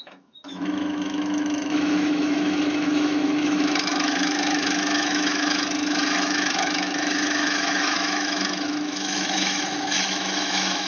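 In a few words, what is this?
wood lathe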